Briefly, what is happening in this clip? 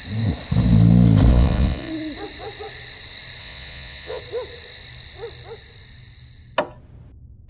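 Night ambience.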